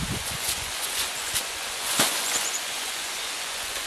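Soft rustling and a few light footfalls on grass and dry leaves as a corn sack stuffed with rags is carried and set down, with a handful of small clicks, the loudest about halfway through.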